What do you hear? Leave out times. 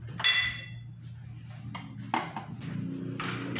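Tableware being handled.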